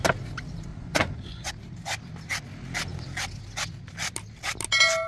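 A big knife chopping into a coconut: a run of sharp knocks, about two to three a second, over a steady low traffic rumble. Near the end a short ringing tone sounds for about half a second.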